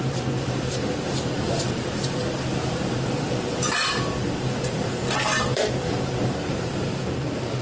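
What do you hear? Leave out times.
Spatula and utensils knocking and scraping against a stainless steel bowl as chopped fruit is stirred into thick custard: about a dozen irregular clinks.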